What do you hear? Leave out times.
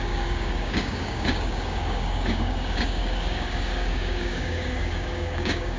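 Diesel train engine running with a steady, heavy low rumble, with scattered clicks and knocks over it.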